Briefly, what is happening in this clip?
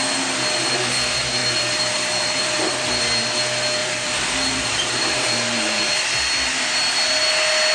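Upright bagless vacuum cleaner running steadily on carpet with a constant motor whine.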